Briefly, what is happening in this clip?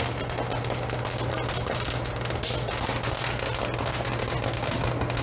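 Poblano chiles crackling with many small irregular pops as their skins char over a gas burner flame, the sign that the skin is blistering. A steady low hum runs underneath.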